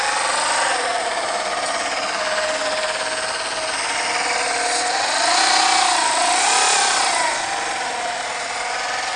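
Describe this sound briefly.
RC boat outboard's motor and all-3D-printed bevel-gear drivetrain running at open throttle, a steady high whine.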